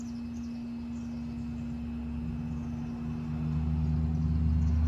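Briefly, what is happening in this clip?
Evening outdoor ambience: a steady low hum.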